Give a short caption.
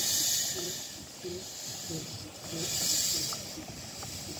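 15-inch gauge steam locomotive Northern Rock hissing steam.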